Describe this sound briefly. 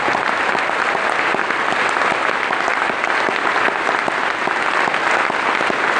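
Large audience applauding steadily, a dense, even patter of many hands clapping.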